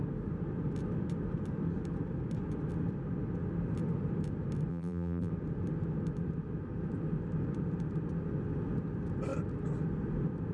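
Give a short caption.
Steady cabin noise of an Airbus A321 heard from a window seat over the wing during descent: the IAE V2500 turbofan engines and rushing airflow as one even rumble with a low hum. Faint clicks and ticks are scattered through it.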